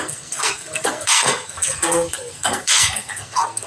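Table tennis multiball drill: celluloid-type balls cracking off the player's forehand about every one and a half seconds, with lighter clicks of the feeder's bat and ball bounces on the table between.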